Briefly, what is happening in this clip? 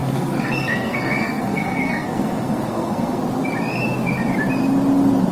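Small birds chirping in short, repeated high notes over a steady low outdoor rumble.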